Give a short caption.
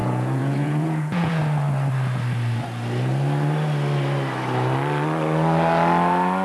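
Formula Ford single-seater racing car engines running hard through a slalom, one car after another. The engine note rises and falls over and over as the drivers accelerate, lift and change gear.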